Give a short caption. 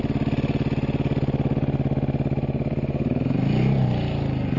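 KTM EXC enduro motorcycle engine pulling the bike along a trail, revs rising and falling again and again as the throttle is opened and closed.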